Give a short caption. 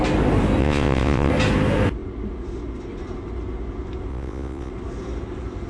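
Hybrid railcar running, heard from inside the carriage: steady rumble and hum with several sharp clicks from the wheels and track.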